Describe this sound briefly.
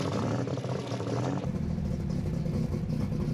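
Superstock pulling tractor's diesel engine running loud, mostly steady with a few short revs that rise in pitch, cut together from several shots.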